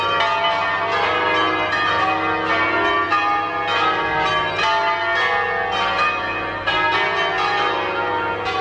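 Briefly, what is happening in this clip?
A peal of eight swinging church bells tuned in E-flat.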